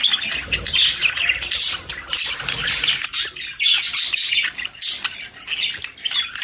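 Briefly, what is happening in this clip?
Several budgerigars chattering: continuous warbling and chirping with occasional sharper squawks. A few dull thumps come through.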